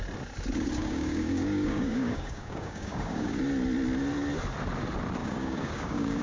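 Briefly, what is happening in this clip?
KTM 300 two-stroke dirt bike engine under way on rocky single track.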